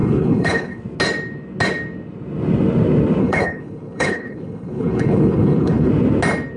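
Hand hammer striking a hot Damascus billet of 15N20 and 1084 steel on an anvil, drawing it out. Six sharp, ringing strikes in groups of two or three, with a steady rush from the gas forge's burner between the groups.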